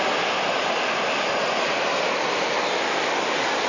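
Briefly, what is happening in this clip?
Steam jetting from a geyser vent, a steady loud hiss.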